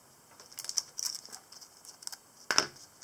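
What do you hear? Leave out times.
Stiff birch bark squares being handled and worked on paper: irregular crinkling, scraping and small taps, with a couple of quieter stretches.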